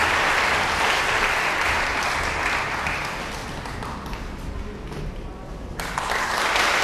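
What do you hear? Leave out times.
Audience applauding.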